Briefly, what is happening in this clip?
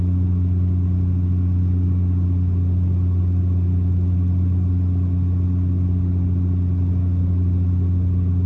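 Cabin drone of a Bombardier Dash 8 Q400's PW150A turboprop and six-blade propeller, heard from a window seat beside the engine.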